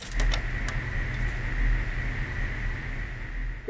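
Old television static: a steady hiss with a low hum and a steady high tone, a few clicks within the first second or so. It ends in a short falling blip and cuts off.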